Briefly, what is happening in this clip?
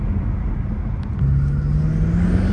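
BMW M5 Competition F90's twin-turbo 4.4-litre V8, fitted with downpipes and cold air intakes, driving.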